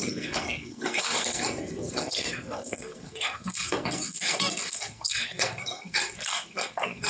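Close-miked wet eating sounds: irregular smacking clicks of chewing by mouth, and fingers squishing and gathering fried rice and noodles on a steel plate.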